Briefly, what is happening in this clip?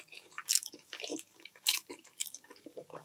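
Close-miked eating: a person chewing and biting food.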